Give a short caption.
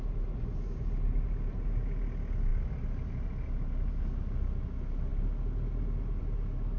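Audi Q5 driving slowly over a dirt off-road track, heard from inside the cabin.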